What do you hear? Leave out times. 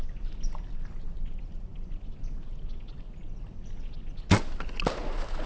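Bow shot at a sika stag.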